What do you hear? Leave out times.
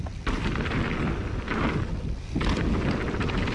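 Wind buffeting the camera's microphone as a mountain bike rides fast down a dirt jump line, a loud rumbling rush that surges up and down, with tyre and trail noise under it.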